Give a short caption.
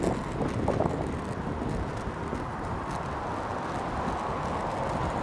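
Inline skate wheels rolling on asphalt.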